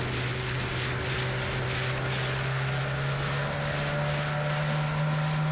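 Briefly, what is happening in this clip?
Small motorboat's outboard engine running at speed, a steady drone that rises a little in pitch, over the rush of the wake and wind on the microphone.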